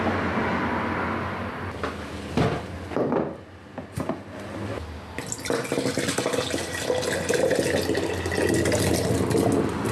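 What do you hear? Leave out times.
Kitchenware clattering and knocking in quick irregular strokes.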